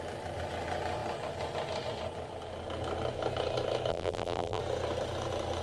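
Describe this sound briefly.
Homemade disc sander driven by an old electric fan motor.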